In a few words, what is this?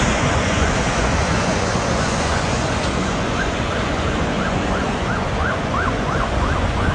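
siren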